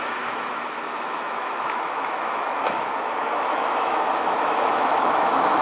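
Road traffic noise: a steady rush of passing vehicles that slowly grows louder.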